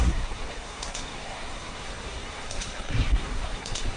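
Computer mouse button clicking: three quick pairs of clicks, the first about a second in and the last near the end, over faint room tone.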